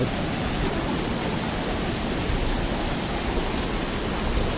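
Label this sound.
waterfall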